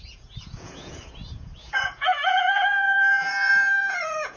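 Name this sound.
chickens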